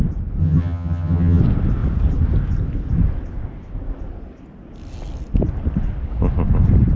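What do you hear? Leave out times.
Wind buffeting the microphone, with the faint ticking of a fishing reel being wound in on a hooked fish.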